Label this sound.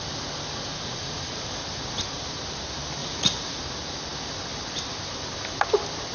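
songbird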